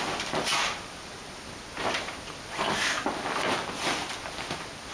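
A dog pawing and nosing through a duvet on a bed, the bedding rustling in short, irregular bursts, with one sharper, louder burst about half a second in.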